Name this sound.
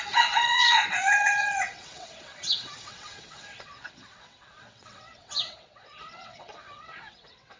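rooster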